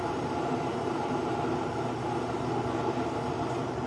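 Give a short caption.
Propane forge built from an ammo can, its burner running steadily with a constant rumbling hiss while a blade heats in the flame.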